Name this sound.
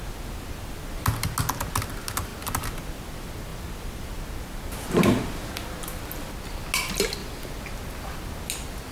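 keyboard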